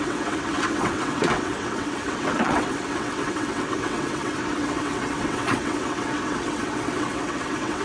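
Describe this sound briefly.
Irregular knocks, clunks and clicks of hoses and a pressure washer being moved around the bare metal floor of a cargo van, over a steady low hum.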